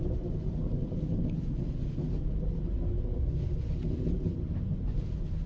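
H-IIA 202 rocket climbing on its LE-7A first-stage engine and two solid rocket boosters, heard as a steady, low rumble.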